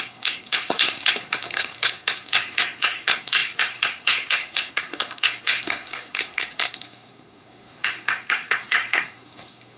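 Rapid light taps of a hammerstone on the edge of a piece of Onondaga chert, about four a second for some seven seconds, then a short run of about six more. Each strike gives a sharp, ringing clink.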